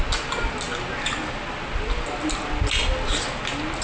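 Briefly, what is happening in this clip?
Close-up eating by hand: fingers pressing rice and boiled chicken together on a plate, with wet chewing and many small clicks and smacks.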